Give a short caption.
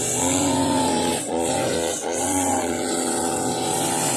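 Husqvarna 542RBS backpack brush cutter's two-stroke engine running at high revs while its nylon trimmer line cuts grass. The engine pitch dips briefly and climbs back several times.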